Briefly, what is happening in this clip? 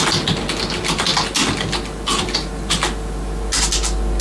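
Irregular light clicks.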